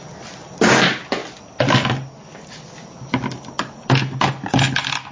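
Knocks and taps of objects handled on a wooden workbench. One heavy thunk comes about a second in and another a second later, then a quick run of lighter clicks and taps.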